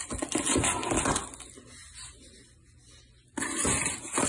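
A tablespoon clinking and scraping as coarse sea salt is scooped from a plastic tub and tipped into a stainless steel pot of water: a run of small clicks and scrapes, a pause, then a second short run about three and a half seconds in.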